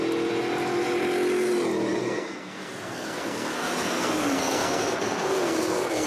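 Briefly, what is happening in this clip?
Late Model V8 stock car engines running hard around an oval. A pack of cars races past, their engine pitch wavering up and down.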